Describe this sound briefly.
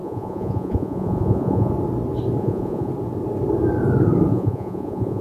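Jet airliner's engines heard climbing out after takeoff.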